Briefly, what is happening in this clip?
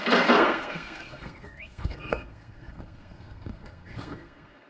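Rigid foam being shaved by hand into shims.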